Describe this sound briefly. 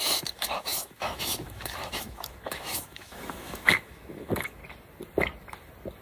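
A person slurping creamy pasta noodles with chopsticks: a quick run of short sucking slurps.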